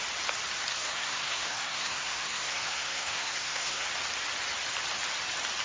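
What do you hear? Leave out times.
Steady rain falling: an even hiss with scattered drop ticks.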